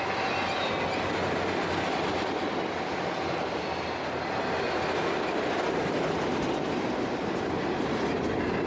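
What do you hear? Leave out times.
Freight train cars rolling past: autoracks, a tank car and boxcars of a mixed manifest train, the steady rumble and clatter of steel wheels on the rails.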